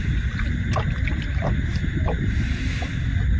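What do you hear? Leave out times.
Close handling of a tengra catfish and a fishing hook on a small boat: scattered small clicks and rustles as a swallowed hook is worked loose. A steady low rumble and a steady high-pitched hum run beneath.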